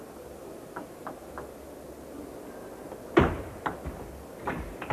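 Table tennis ball and bats: a few light ball taps about a second in, then the sharper hits of a rally on bats and table, the first of them the loudest.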